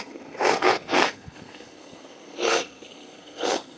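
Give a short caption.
Quarter-scale Conley-clone model V8 engine in an RC car idling and revving in repeated throttle bursts.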